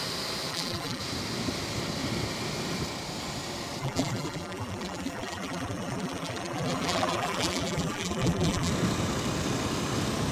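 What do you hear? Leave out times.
Motorcycle under way: steady engine drone mixed with road and wind noise, with a few brief surges as other traffic goes by.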